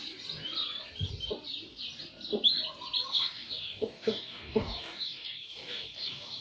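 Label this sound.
bird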